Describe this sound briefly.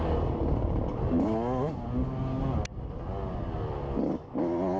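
2005 Yamaha YZ125 125cc two-stroke single-cylinder engine under hard riding, revving up and backing off over and over.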